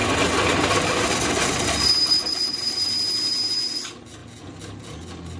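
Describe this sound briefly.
Bench drill press running, its 14 mm twist bit boring through a thin metal cap, with a steady high squeal while it cuts.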